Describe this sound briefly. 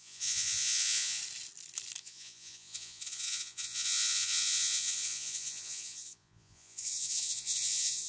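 Small beads poured from plastic bags into the compartments of a clear plastic organizer box, rattling as they spill onto the plastic and onto each other.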